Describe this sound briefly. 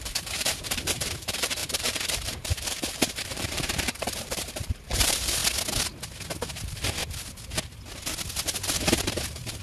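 Rake and hands scraping and gathering dry leaves over bare earth, in irregular scratchy swishes and rustles.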